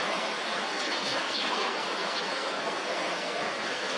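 Steady wash of small waves on choppy sea water, with a few faint high chirps about one and a half seconds in.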